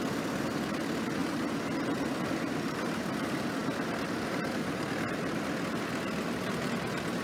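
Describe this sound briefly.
A row of vintage Caterpillar and International Harvester crawler tractors, their engines idling together in a steady drone.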